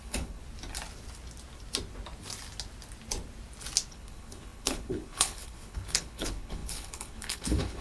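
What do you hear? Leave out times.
Slime being pressed, stretched and kneaded by hand in a glass dish: irregular small sticky clicks and pops.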